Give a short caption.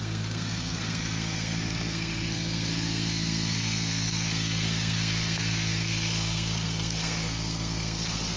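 Steady low engine hum, like an engine idling at a constant speed, unchanging throughout.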